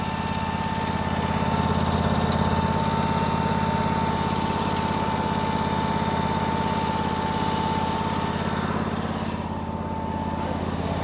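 Small gas engine of a walk-behind shed mover running steadily as the machine is driven, with a steady high whine alongside it that drops away near the end.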